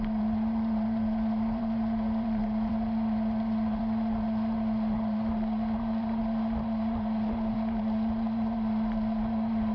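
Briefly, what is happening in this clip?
Jet ski engine running loud and steady at a constant throttle while under way.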